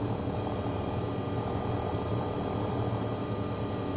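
Cockpit noise of an MD500E helicopter in flight: its Rolls-Royce 250-C20B turbine and rotors running steadily. A whine of several high tones sits over a low rumble.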